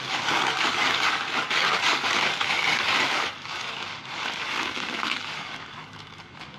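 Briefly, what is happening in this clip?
Dry egg noodles being crushed by hand inside their plastic packet.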